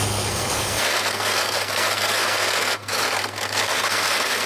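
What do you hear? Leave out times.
Rain beating on a WC-130J Super Hercules in flight through a tropical storm.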